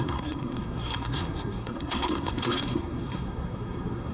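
Handling clicks from a plastic world travel adapter: its slide-out plug prongs and casing clicking under the fingers. A few sharp separate clicks, the loudest two about half a second apart near the middle.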